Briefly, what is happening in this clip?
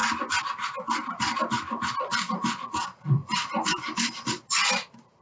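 A chef's knife rapidly dicing raw trout fillet on a plastic chopping board.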